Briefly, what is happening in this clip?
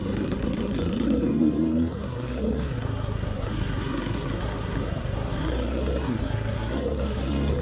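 Enduro motorcycle engine revving up and down as the bike is ridden off-road, heard close from the rider's chest. The pitch climbs and drops again and again.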